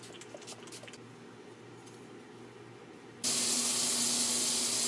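A few faint spritzes from a pump spray bottle. Then, about three and a half seconds in, a sink tap runs loudly for under two seconds and cuts off suddenly.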